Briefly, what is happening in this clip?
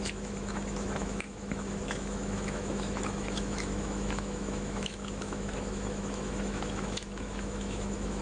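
Close-miked chewing and biting of chicken kabab, with small scattered clicks of forks on food and paper plates, over a steady background hum.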